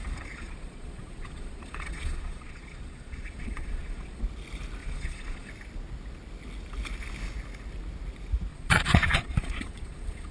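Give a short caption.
Oar strokes of a rowing boat rowed Venetian-style.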